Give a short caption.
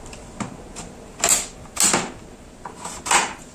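Irregular sharp plastic clicks and snaps as the plastic case of a Dell Inspiron 15 laptop is pried apart, its clips releasing one after another.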